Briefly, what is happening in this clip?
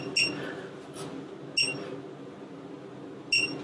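Anova sous vide cooker's touchscreen beeping as its buttons are tapped to set the cooking time: about eight short, high, single-pitched beeps at uneven intervals, over a faint steady hum.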